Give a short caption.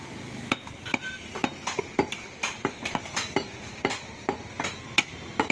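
Butcher's cleaver chopping beef on a wooden tree-trunk chopping block.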